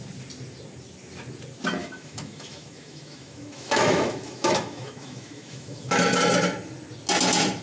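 Metal pots, lids and a tray clanking as they are handled and set down: a faint knock, then four sharp clanks from about halfway in, each ringing briefly.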